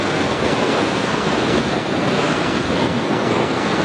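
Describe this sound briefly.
Steady rushing of wind over the onboard microphone of a Sky Surfer RC plane in flight.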